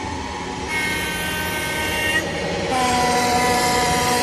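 Horn of a sound-fitted model diesel locomotive: a high note held for about a second and a half, then a lower note held for about two and a half seconds.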